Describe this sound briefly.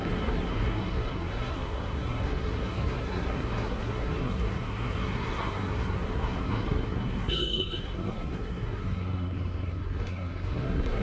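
Motorcycle ridden along a highway, engine running steadily under road noise, with three short horn toots.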